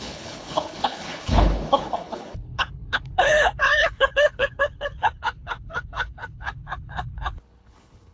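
A fast run of loud chicken-like clucks, about three or four a second, begins a little over two seconds in and stops about five seconds later, over a low engine rumble. Before it there is rough handling noise and a single dull thump.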